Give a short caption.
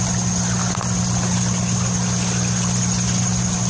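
A steady low mechanical hum with trickling water, under a high steady insect drone.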